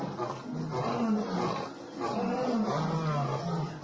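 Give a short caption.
A lion roaring.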